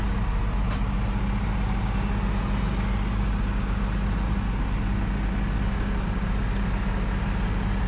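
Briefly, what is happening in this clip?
Side-loader garbage truck's diesel engine running with a steady drone, heard from inside the cab, with a few clanks while the truck works at the carts.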